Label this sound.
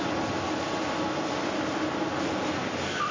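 factory machinery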